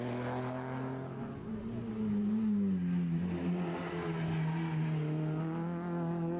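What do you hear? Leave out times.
Rally car engines driven hard through a tarmac hairpin. The pitch climbs through each gear, breaks off at the shifts and falls away on braking and downshifting, with the cars coming past one after another.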